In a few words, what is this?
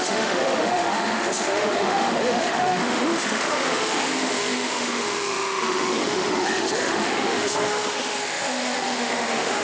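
race car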